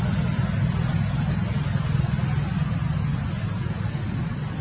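A steady low rumble with a fainter hiss above it, unchanging throughout.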